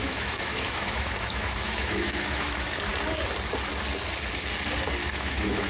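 Chicken pasta sizzling in a hot pan as a wooden spatula stirs it: a steady, rain-like hiss with a few faint small ticks.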